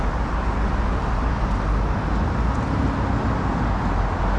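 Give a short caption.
Steady road traffic on a wide city avenue.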